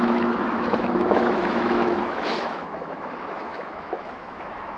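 Water washing and lapping at a lakeshore, heard as a steady rushing noise, with a low steady two-note hum for the first two seconds. The wash drops in level about halfway through.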